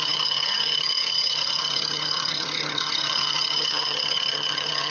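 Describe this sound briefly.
Wood lathe running with the blank spinning on an offset centre, its motor hum steady.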